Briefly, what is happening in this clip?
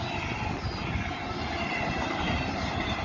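Union Pacific intermodal freight train passing close by: a steady, loud rumble and rattle of the cars on the rails, with faint thin high tones over it.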